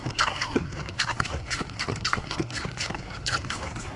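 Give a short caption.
Close-miked chewing of soft freezer frost: a dense, continuous run of crisp crackling crunches, with a few louder low thumps here and there.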